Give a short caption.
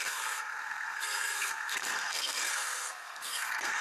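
1:27-scale remote-control Tiger tank toy driving over a crumpled shirt: a steady whir from its drive, broken by irregular rattling clicks.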